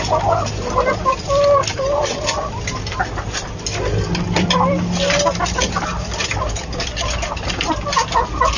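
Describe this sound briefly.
A flock of caged laying hens clucking continuously, many birds calling over one another, with scattered light clicks and taps among them.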